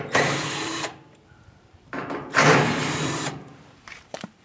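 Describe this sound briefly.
Cordless drill run in short bursts, unfastening parts of a washing machine's cabinet as it is dismantled.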